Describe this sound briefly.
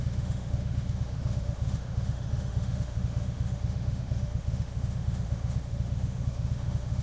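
2014 Harley-Davidson Ultra Classic Limited's V-twin engine idling steadily.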